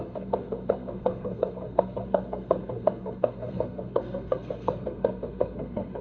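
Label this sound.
heart monitor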